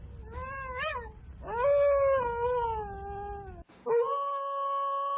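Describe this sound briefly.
Loud, long howling cries.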